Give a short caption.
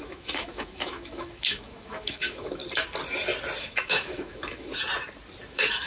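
Spoons clinking and scraping on plates in irregular short clicks while people eat, with chewing between the clicks.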